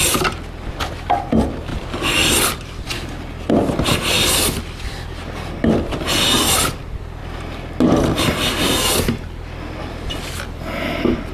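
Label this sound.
hand plane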